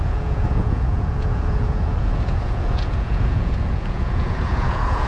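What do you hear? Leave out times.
Steady deep rumble of road and wind noise while travelling along a road.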